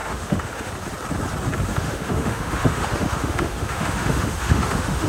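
Wind rushing over the microphone, buffeting it unevenly with short gusts and swells.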